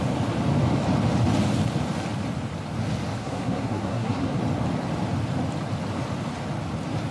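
Water from the open spillway gates of Bonneville Dam pouring into the Columbia River: a steady, loud rushing, with wind buffeting the microphone.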